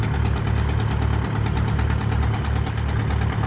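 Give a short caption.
John Deere 1010 industrial tractor's four-cylinder engine running steadily at idle, with an even low pulse.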